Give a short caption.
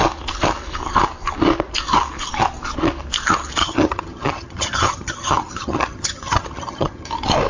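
Close-up crunching and chewing of frozen green ice cubes.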